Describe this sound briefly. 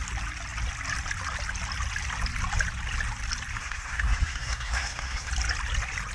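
Small woodland stream running steadily over a low step in a little cascade.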